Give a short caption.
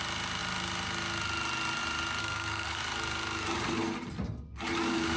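Cordless reciprocating saw (Sawzall) cutting through a steel truck exhaust pipe.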